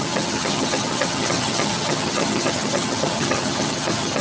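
A cloth polishing pad rubbed in circles over tacky shellac on a sewing machine bed, giving a faint rhythmic tick or squeak about three times a second, over a steady low hum.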